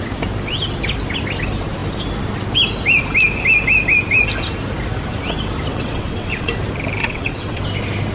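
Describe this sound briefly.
Small songbirds chirping.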